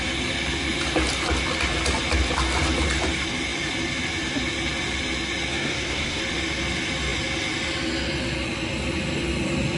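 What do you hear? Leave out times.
Bathtub faucet running a steady stream into shallow water in the tub.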